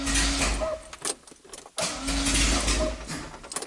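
Volkswagen Gol's starter cranking the engine in two bursts of about a second each, the engine not catching. It is a hard start on a cold morning.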